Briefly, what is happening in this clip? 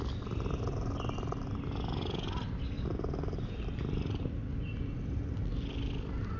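Domestic cat purring loudly and steadily while being stroked.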